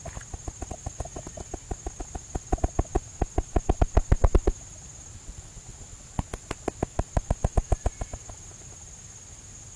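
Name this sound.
drumming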